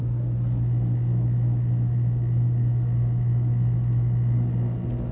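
Ground-source heat pump running after start-up, its compressor and loop circulation pump giving a loud, steady low hum.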